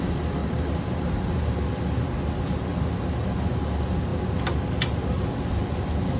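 A few small clicks of screws being fitted to lock the sharpy light's bulb and retaining plate, the sharpest a pair about four and a half seconds in, over a steady low background hum.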